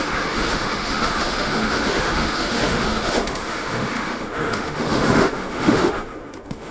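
Alta Redshift MXR electric dirt bike ridden over rough rocky trail: a dense rattling noise of tyres, chain and chassis on the rocks, with two rising-and-falling swells about four and a half and five and a half seconds in, growing quieter and more broken near the end.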